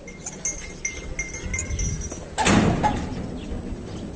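Livestock bleating once, about two and a half seconds in.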